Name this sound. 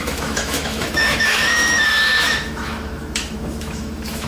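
cordless drill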